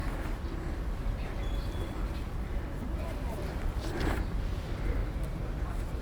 Ascolto il tuo cuore, città. I listen to your heart, city Chapter LXXXIV - Friday soundbike II on the banks of the Po River in the days of COVID19 Soundbike
"Friday soundbike II on the banks of the Po River in the days of COVID19" Soundbike"
Chapter LXXXIV of Ascolto il tuo cuore, città. I listen to your heart, city
Friday, July 3rd 2020. Biking on the bank of Po River, Valentino park, one hundred-fifteen days after (but day sixty-one of Phase II and day forty-eight of Phase IIB and day forty-two of Phase IIC and day 19th of Phase III) of emergency disposition due to the epidemic of COVID19.
Start at 4:28 p.m. end at 5:15 p.m. duration of recording 46’56”
The entire path is associated with a synchronized GPS track recorded in the (kmz, kml, gpx) files downloadable here:
Go to Chapter LXXXIV "Friday soundbike on the banks of the Po River in the days of COVID19" Soundbike", Friday, May 22th 2020. Similar path and time.
Piemonte, Italia